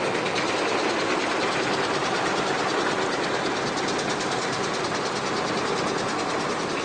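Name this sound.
tractor engine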